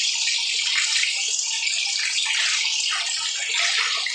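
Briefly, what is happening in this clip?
Oil sizzling steadily in a frying pan as food fries, with a few sharp knocks of a spatula against the pan.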